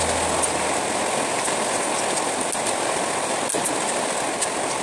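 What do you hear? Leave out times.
Steady hiss of rain falling, with a few sharp clicks scattered through it.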